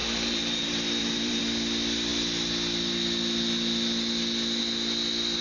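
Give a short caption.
CNC milling machine taking heavy cuts in metal with an end mill: a steady high whine over several steady lower cutting tones as the cutter chews out chips.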